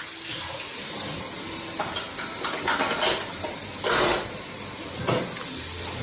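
A few scattered knocks and clatters, like household handling noises, the loudest about three and a half seconds in.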